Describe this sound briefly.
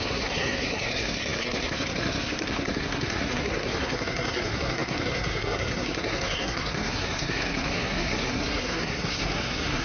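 A vehicle engine idling steadily and loudly, with no pauses.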